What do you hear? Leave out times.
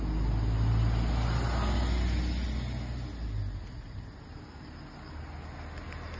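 Road traffic: cars passing one after another on a freshly resurfaced road.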